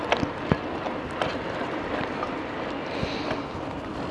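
Simplon Silk Carbon TQ e-bike rolling along a paved path: steady tyre and wind noise, with a handful of sharp clicks and knocks from bumps in the surface.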